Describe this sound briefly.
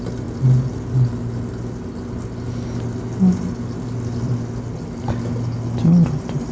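Pot of chicken stock at a simmer with chicken breasts poaching in it: faint liquid bubbling with a few soft low pops.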